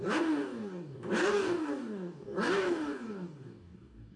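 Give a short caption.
BMW S1000RR inline-four idling steadily.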